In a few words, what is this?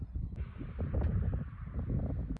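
cat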